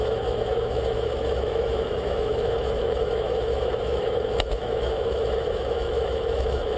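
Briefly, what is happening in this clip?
Steady rushing noise of a road bike ride picked up by a bike-mounted camera: wind on the microphone mixed with tyre and road noise and passing traffic.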